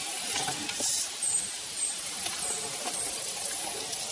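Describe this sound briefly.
Scale RC crawler's small electric motor and gearbox whining faintly, wavering up and down with the throttle as it crawls over stones, with scattered clicks of tyres and chassis on rock. Small birds chirp briefly now and then.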